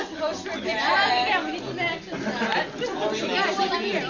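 Several people talking at once: overlapping, unintelligible chatter.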